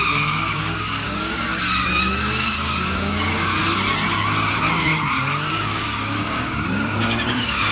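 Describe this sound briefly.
Two Nissan 350Zs doing donuts, their tyres squealing without a break while the engines rev up and down over and over.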